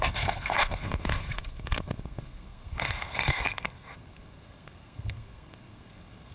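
Handling noise from a camera being moved and set on a kayak's fabric spray deck: irregular knocks, clicks and rustling that stop about three and a half seconds in.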